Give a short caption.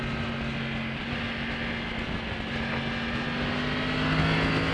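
2012 Yamaha R1's crossplane-crank inline-four, on de-catted Yoshimura carbon silencers, at speed on track.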